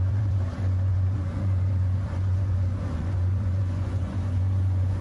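Engine of an abra water taxi running steadily under way: a loud, even low drone with a steady rushing noise above it.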